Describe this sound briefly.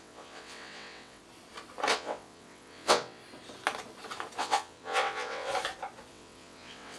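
Hand tools clattering and clinking as someone rummages through a cluttered pile looking for a screwdriver, with irregular sharp knocks.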